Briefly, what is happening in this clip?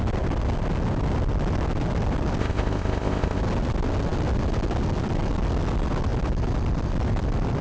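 Loud, low rumble of a freight train running.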